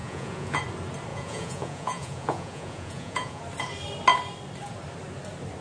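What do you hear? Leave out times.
A spatula stirring a dry gram-flour mixture in a glass bowl, with scattered faint taps and clinks of the spatula against the glass.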